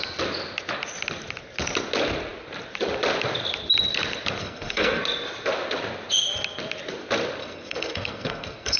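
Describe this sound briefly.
Squash rally: the rubber ball smacking off the racket and the court walls in quick succession, with rubber shoe soles squeaking sharply on the wooden floor between shots.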